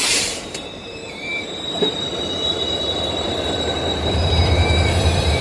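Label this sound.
locomotive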